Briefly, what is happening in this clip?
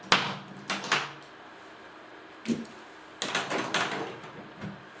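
Keys turning in padlocks and steel hasps being unhooked on a plastic cash box: irregular metal clicks, clinks and knocks.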